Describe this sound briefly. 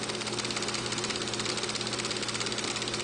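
Film projector running: a steady motor hum with a fast, even clatter from the film mechanism, unchanging throughout.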